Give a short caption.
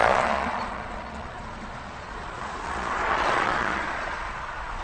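Cars passing on a street one after another, each a whoosh that swells and fades, about five in all, over a low steady traffic rumble.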